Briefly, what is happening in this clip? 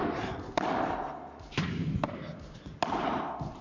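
Padel rally.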